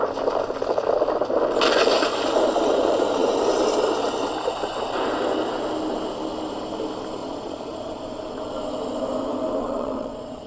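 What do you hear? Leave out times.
Smoke-burst effect.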